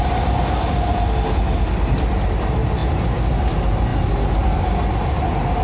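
Dubai Metro train running along elevated track, heard from inside the car: a steady low rumble with a faint steady whine above it.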